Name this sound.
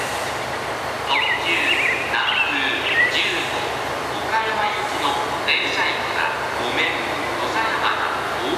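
diesel train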